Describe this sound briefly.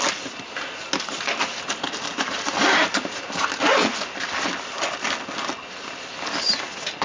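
A new Lowepro Classified 200 AW camera bag being handled: its fabric and pockets rustle and its fasteners are worked, with a few sharp clicks.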